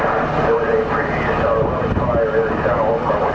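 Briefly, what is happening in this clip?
Fire trucks' diesel engines running with a steady low rumble, with indistinct voices over it.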